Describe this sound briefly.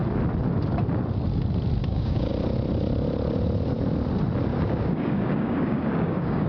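Dirt bike engine running under throttle while riding a rough forest trail, heard through a helmet camera's microphone.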